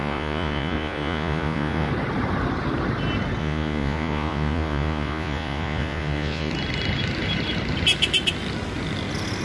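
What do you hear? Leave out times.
Road traffic running steadily, with engines and several short car-horn toots through it.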